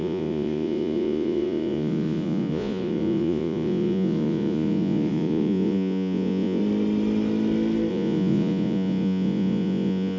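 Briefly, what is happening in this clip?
A 2016 Yamaha XSR900's 847 cc inline-three engine running through a Scorpion slip-on exhaust while riding.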